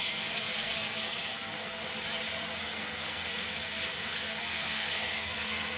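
Kvaerner Fjellstrand Flying Cat 40 high-speed catamaran ferry running at speed close by. Its engines give a steady drone with a few low hums, under a loud, even hiss of waterjet wash and spray.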